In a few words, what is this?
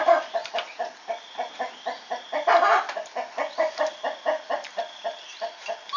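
chicken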